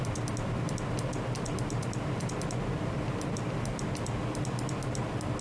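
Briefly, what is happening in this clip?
Rapid clicking of computer keyboard typing, with brief pauses, over a steady electrical hum.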